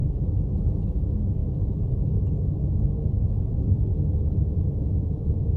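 Steady low background rumble with no distinct sounds on top of it.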